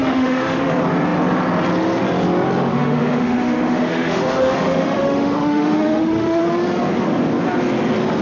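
Engines of a pack of racing cars driving past, several engine notes overlapping and rising slowly in pitch as the cars accelerate.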